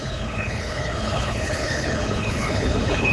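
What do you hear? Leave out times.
Double-stack intermodal freight train's well cars rolling past, steel wheels running on the rails with faint high steady tones over the rolling noise.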